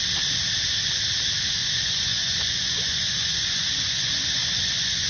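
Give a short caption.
Steady, high-pitched drone of a tropical forest insect chorus, several shrill layers holding unchanged throughout.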